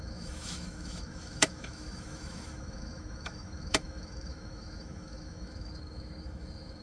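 Insects chirping in a steady, high-pitched pulse, about three chirps a second. Two sharp clicks stand out, about one and a half and four seconds in.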